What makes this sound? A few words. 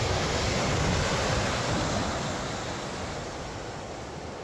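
rushing noise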